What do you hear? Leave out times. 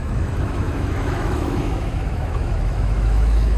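Road traffic and the running engine of an open-top tour bus, heard from its upper deck as it drives along city streets.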